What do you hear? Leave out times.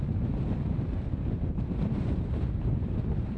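Steady wind noise buffeting the microphone of a GoPro mounted on a moving car, a dense low rumble with no distinct events.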